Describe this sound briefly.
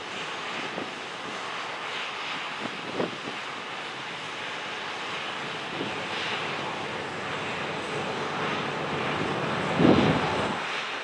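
Heavy harvest machinery running steadily.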